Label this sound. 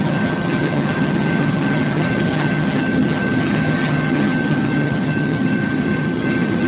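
freight train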